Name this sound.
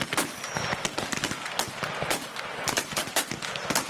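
musket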